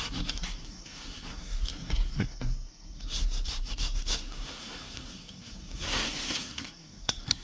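Curved hand pruning saw cutting through a tree limb, drawn back and forth in uneven strokes with short pauses.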